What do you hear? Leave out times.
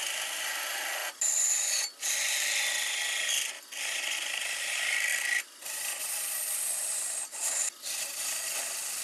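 A hand-held turning tool cutting into a large block of red wood spinning on a lathe: a continuous scraping cut, broken by many short pauses where the cut stops, with faint high tones drifting in pitch.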